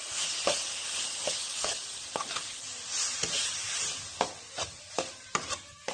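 Boiled potato being mashed and stirred into onion masala in a hot oiled tawa with a perforated steel spatula. The frying sizzles, louder in the first half, while the spatula clicks and scrapes against the pan, more often near the end.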